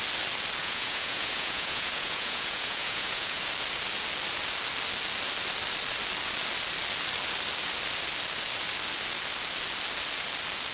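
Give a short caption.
Steady, loud hiss of rushing air on a small camera microphone mounted under the wing of an RC model plane in flight, with no distinct motor tone.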